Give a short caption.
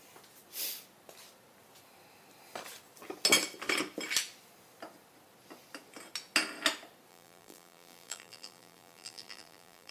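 Steel tools and parts clinking and clanking as a hub puller is handled and set against the studs of a wheel hub, in scattered light clicks and a few louder metal clanks.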